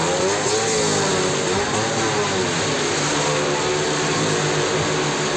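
Car and motorcycle engines running hard as they circle the vertical wooden wall of a well-of-death drum. The pitch wavers up and down about every second and a half over a steady drone.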